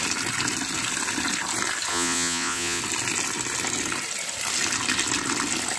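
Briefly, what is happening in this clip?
Tap water pouring steadily into a glass bowl of vegetables in a sink and splashing as carrots and pea pods are rinsed by hand.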